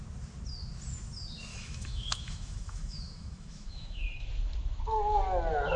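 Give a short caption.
Woodland birds chirping over and over with short falling notes, over a low rumble.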